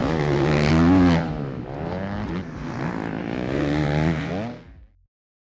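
Suzuki 250 four-stroke motocross bike revving hard on a dirt track, its pitch climbing and dropping several times as the rider works the throttle and gears. The sound fades out and stops about five seconds in.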